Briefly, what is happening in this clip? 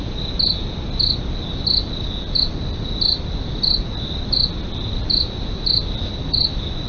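Night insects, crickets, calling.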